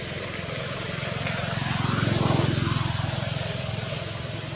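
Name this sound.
motor vehicle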